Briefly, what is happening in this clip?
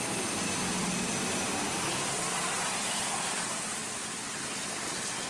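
Diesel passenger train running through a station at speed without stopping.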